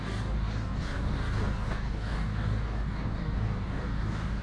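Steady low rumble and rushing water of a sailboat under way, with wind buffeting the microphone.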